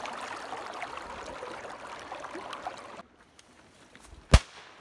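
Shallow creek water running over stones. It cuts off abruptly, leaving a quiet background, and a single sharp crack follows near the end.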